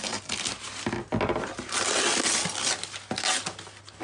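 Scissors snipping through gift wrap and tape, then wrapping paper crinkling and rustling as it is pulled off a box, with a sharp crackle about three and a half seconds in.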